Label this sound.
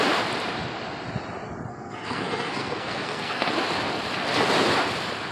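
surf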